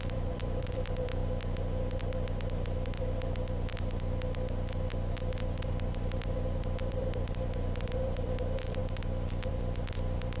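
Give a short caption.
Steady low drone and hum inside a 1978 Cessna 152 in flight, picked up through the cockpit audio, with frequent faint crackles of static over it.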